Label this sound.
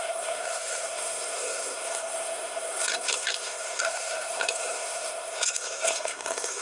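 pencil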